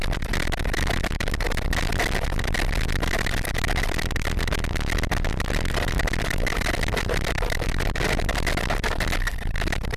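Heavy wind buffeting and rumble on a bike-mounted camera's microphone, with constant rattling and clatter as the bike runs fast over a rough dirt trail. The noise is loud throughout and eases briefly near the end.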